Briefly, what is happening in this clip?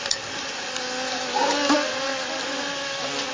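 A flying insect buzzing close by, its pitch wavering as it moves about.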